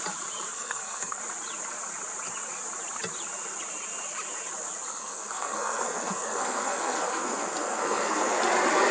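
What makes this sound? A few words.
insects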